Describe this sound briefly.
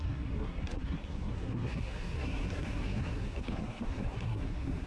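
Wind buffeting an action camera's microphone on a downhill mountain bike run, over the rolling noise and rattle of the bike on a rough dirt trail with many small knocks from bumps. A high buzz comes and goes several times.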